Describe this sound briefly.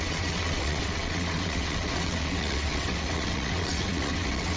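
Freight train passing.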